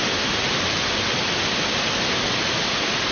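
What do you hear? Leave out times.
Heavy rain falling steadily on forest trees and a wet paved road, an even, unbroken rush with no single drops standing out.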